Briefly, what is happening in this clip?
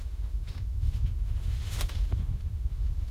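A steady low rumble of wind on the microphone.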